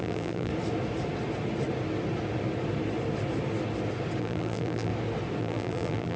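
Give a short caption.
Graphite pencil scratching on paper in a run of short, faint strokes as lines of a drawing are gone over.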